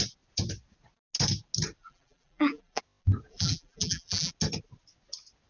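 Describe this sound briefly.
Computer keyboard being typed on.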